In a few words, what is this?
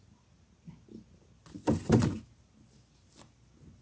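cat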